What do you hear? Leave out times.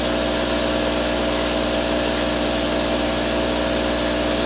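Aquarium pump humming steadily, a constant electric drone with an even hiss behind it.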